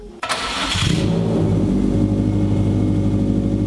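The all-wheel-drive Miata's turbocharged engine is started cold: a short burst of cranking, then it catches about a second in and settles into a steady idle.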